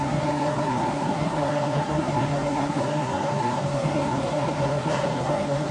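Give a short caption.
Charnwood W730 14-inch bandsaw running without cutting: a steady motor hum with several steady tones.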